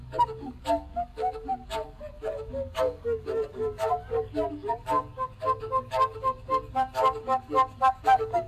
At the theatre square. The sound of the water orchestra's pump organs here performed in a shortly documented session performed by visitors and theatre members.
soundmap d - topographic field recordings and social ambiences